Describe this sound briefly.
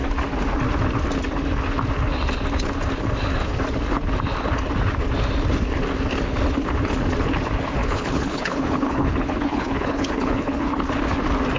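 Specialized Turbo Levo electric mountain bike rolling downhill on a rough dirt trail: continuous tyre rumble with rattles and small knocks over stones, under a steady hum.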